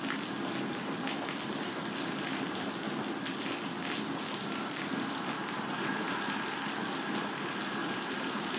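Thick lehyam paste cooking in a pan, a steady sizzling hiss with faint ticks and scrapes from a wooden spatula stirring it.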